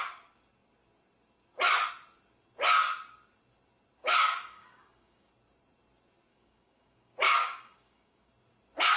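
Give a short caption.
A puppy barking: about twenty short, high barks, some in quick runs of three or four.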